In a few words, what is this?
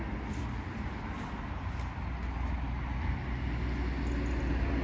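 van engine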